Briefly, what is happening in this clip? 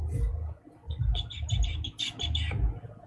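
Knitting needles and yarn being worked by hand.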